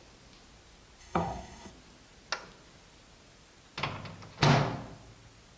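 A glass bowl set down in a microwave oven with a thunk about a second in, a small click, then a few light clicks. The microwave door is shut with a loud, sharp thunk about two-thirds of the way through.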